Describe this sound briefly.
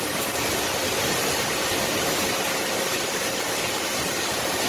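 Steady rain falling and splashing on a wet tiled courtyard, an even hiss of water.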